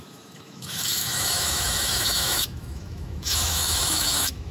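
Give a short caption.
Aerosol can of CRC mass airflow sensor cleaner spraying through a thin straw onto the sensing elements of a removed mass airflow sensor.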